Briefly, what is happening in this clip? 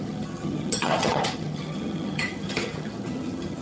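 A metal utensil clinking against a small ceramic bowl while canned mushrooms are scraped out of it.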